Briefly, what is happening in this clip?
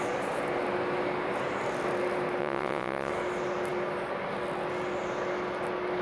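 Steady drone of machinery running in a woven plastic sack factory: a constant hum over an even hiss, with no pauses or knocks.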